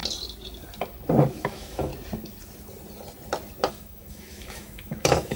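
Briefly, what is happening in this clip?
Wooden spatula folding thick semolina cake batter in a glass bowl.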